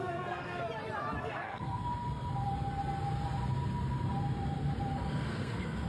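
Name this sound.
street crowd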